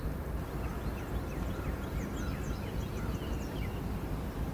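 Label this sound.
songbird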